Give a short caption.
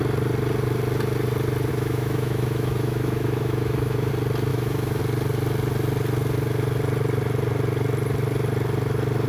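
Motorcycle engine running steadily under way.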